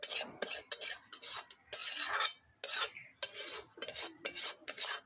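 A spoon and spatula scraping the inside of a metal cooking pot in repeated short strokes, a few a second, as the last of a curry is scraped out into a bowl.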